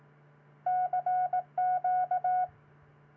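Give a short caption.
Hand-sent Morse code (CW): a single beep tone keyed on and off in dots and dashes, grouped into characters with pauses between them, heard over an FM radio receiver above a steady low hum.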